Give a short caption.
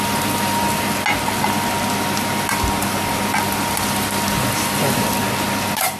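Onions, garlic and bay leaves sizzling in oil in a steel frying pan, with a few sharp metallic clinks against the pan.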